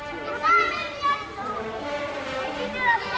Montmartre, Paris, France - Park Hunting Horn and Kids [Montmartre]
Derrière le sacré-cœur dans un petit parc.Un joueur de cor de
chasse s'entraine.Des enfants jouent.
Park ambiance.hunting horn player training . Kids playing
.Afternoon
3 October 2013, ~16:00